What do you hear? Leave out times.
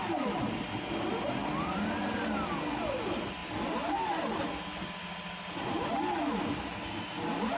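Niryo One six-axis robotic arm's joint motors whining as the arm moves. The pitch rises and falls in repeated arcs, several overlapping, as the joints speed up and slow through each move, with short pauses between moves.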